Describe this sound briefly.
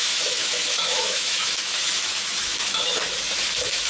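Sliced onions and curry leaves sizzling in hot oil in a wok, with repeated scrapes and clinks of a spatula against the pan as they are stirred.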